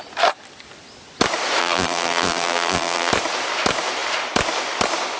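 A shot timer beeps once, and about a second and a half later a pistol fires ten shots at a steady pace of roughly two a second, each shot followed by a short ringing tail.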